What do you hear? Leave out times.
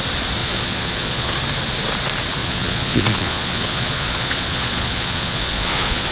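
A steady outdoor hiss with a few soft knocks and rustles from split sticks and a bundle of dry twigs being set down on the forest floor to lay a campfire.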